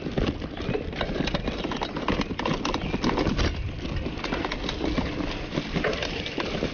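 Polygon Bend R2 gravel bike rattling and clattering over a bumpy dirt singletrack: irregular knocks from the bike's parts and tyre rumble on the rough ground.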